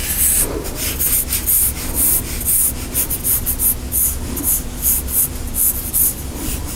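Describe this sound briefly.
Pencil lightly sketching on paper: faint, quick, repeated scratchy strokes.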